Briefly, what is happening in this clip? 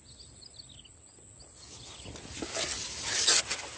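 Swamp-side ambience.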